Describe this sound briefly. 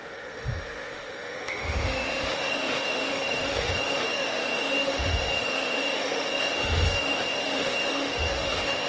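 Electric hand mixer beating the final egg and a spoonful of flour into creamed butter and sugar for a sponge cake.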